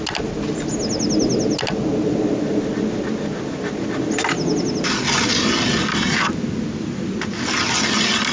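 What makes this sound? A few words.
pencil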